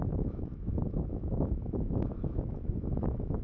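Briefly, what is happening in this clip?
Wind buffeting the camera microphone.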